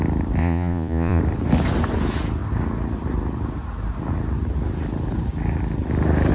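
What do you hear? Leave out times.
White kitten purring loudly and steadily, close to the microphone.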